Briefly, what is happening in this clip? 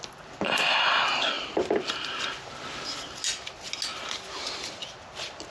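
Snap ring pliers working a steel snap ring into its groove over a new ball joint in a Jeep JK steering link: scattered metallic clicks and scrapes.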